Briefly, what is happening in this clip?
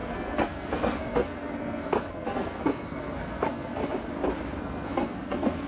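Passenger train in motion, heard from on board: a steady rumble of wheels on rails with quick, irregular clicks as the wheels pass over rail joints.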